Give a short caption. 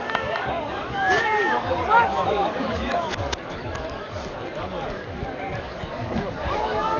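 Scattered, distant shouts and chatter from young rugby players and touchline spectators, with no voice close to the microphone.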